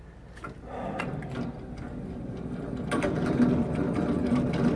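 Motorized target carrier running on its overhead track, pulling a paper target back in from downrange. Its sound comes in about a second in and grows louder.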